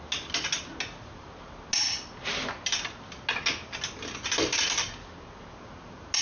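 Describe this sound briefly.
Click-type torque wrench working the lug nuts of a Corvette's rear wheel, with bursts of ratcheting clicks and a few sharp single clicks.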